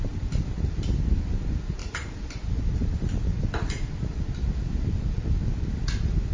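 A spoon and a small bowl clinking against a bowl of chopped vegetables as ingredients are tipped in and mixed: about a dozen sharp, separate clinks at uneven intervals. Under them runs a steady low rumble.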